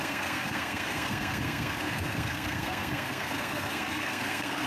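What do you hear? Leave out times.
Heavy truck engines running steadily.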